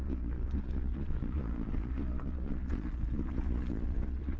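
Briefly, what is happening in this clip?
Wind rushing over the microphone of a camera riding on a mountain bike, with scattered knocks and rattles from the bike and tyres over rough trail.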